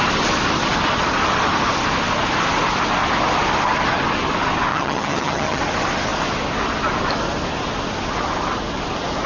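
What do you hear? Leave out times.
Road traffic on wet city streets.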